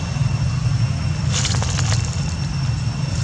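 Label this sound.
dry leaves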